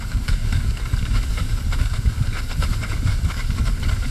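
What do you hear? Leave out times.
Wind buffeting the action camera's microphone with a steady low rumble, over the hiss of a pair of water skis cutting through lake water as the skier is towed along.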